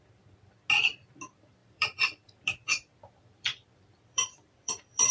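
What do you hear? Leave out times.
A metal fork clinking and scraping against a porcelain bowl as noodles are scooped up, making a quick, irregular run of short sharp clicks, with mouth sounds of chewing.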